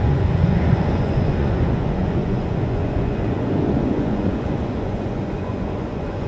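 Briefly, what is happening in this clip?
Jet noise from a JetBlue Embraer E190's two GE CF34-10E turbofans at takeoff thrust as it lifts off and climbs away.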